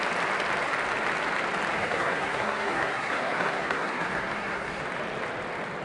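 Audience applauding, a dense steady clapping that slowly tapers off near the end.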